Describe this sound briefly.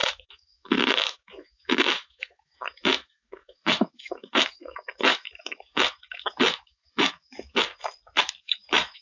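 Young monkeys biting into and chewing crisp raw cucumber.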